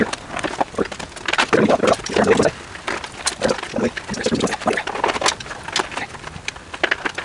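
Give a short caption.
Hand tools and metal parts clinking and rattling in irregular bursts as the carburetors are unbolted and worked loose from a Honda Sabre V4 motorcycle.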